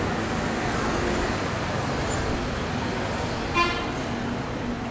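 Steady city street traffic noise from passing vehicles, with one short horn toot about three and a half seconds in.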